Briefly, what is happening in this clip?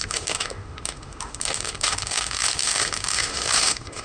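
Foil wrapper of a Bowman Draft baseball card pack being torn open and crinkled.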